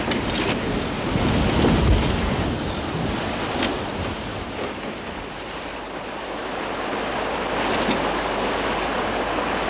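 Water rushing and splashing along the hull of a skûtsje, a Frisian sailing barge, under way under sail, with wind buffeting the microphone. The rush eases a little about halfway through, then builds again.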